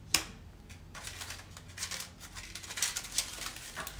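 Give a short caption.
Small paper cards being handled and laid on a paper layout on a tabletop: light rustling and soft taps.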